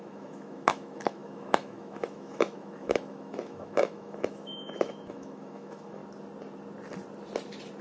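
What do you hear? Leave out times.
Dry chalk being bitten and chewed close to the microphone.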